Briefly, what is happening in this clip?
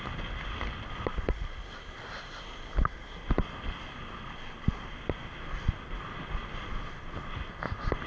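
Kiteboard riding through choppy sea.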